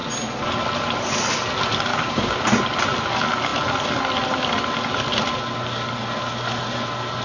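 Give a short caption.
Electric stirring kettle's paddle churning sticky oranda gangjeong pieces and nuts in syrup: a steady machine hum under a continuous swishing of the pieces tumbling against the steel bowl.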